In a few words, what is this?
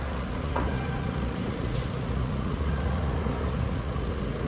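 traffic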